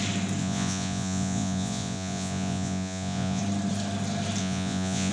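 Electric sugarcane juice machine running with a steady motor hum while a cane stalk is fed in and crushed.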